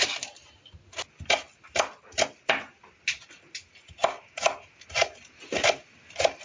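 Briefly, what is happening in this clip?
Kitchen knife chopping a banana blossom on a wooden cutting board.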